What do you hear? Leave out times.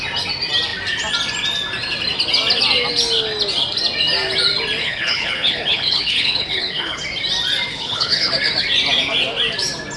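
Several caged white-rumped shamas singing at once, a dense, unbroken jumble of rapid, varied whistled phrases and trills with no pause.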